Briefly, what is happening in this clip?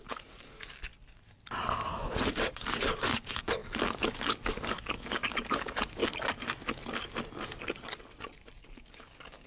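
Close-miked eating of spicy sauced octopus and scallops: wet chewing, crunching and slurping, dense with small clicks and smacks.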